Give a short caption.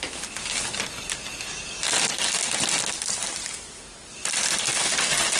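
Plastic bag crinkling as a cat moves its head around inside it: a few light crackles.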